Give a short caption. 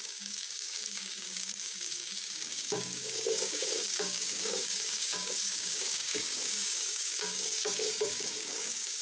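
Beef, onions, green pepper and celery sizzling as they fry in an aluminium pot, stirred with a wooden spoon that scrapes and knocks against the pot many times.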